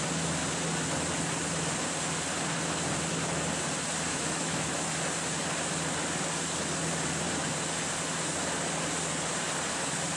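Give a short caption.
Wind and waves around a boat on open water, over a steady low boat-engine hum.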